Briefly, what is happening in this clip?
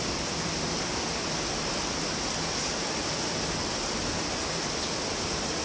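Steady rain falling, an even continuous hiss that does not let up.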